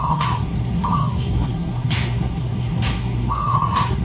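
A bird calling in the background: three short warbling calls, one at the start, one about a second in and one near the end, over a steady low hum.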